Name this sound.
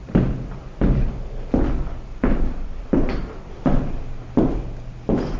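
footsteps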